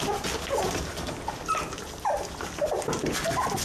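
Young schnauzer puppies whimpering in many short, overlapping squeaks that slide up and down in pitch, with quick clicks and rustling from eating and paws on newspaper throughout.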